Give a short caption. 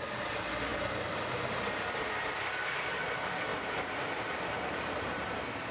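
Sanriku Railway 36-100 series single-car diesel railcar running through the station without stopping.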